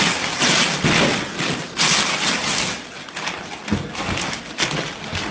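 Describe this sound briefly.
Plastic bags rustling and crinkling as they are handled, in uneven bursts with a few short knocks.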